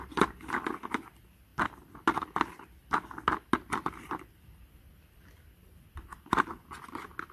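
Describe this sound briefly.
Plastic toy pizza slices and a plastic pizza server clicking, clacking and scraping against a plastic pan as the slices are pried up and set down.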